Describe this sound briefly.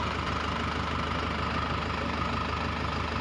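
Steady sound of a tractor engine idling.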